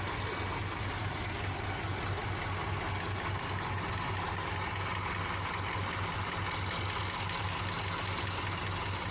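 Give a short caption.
Farm tractor engine running steadily, with a fast, even beat.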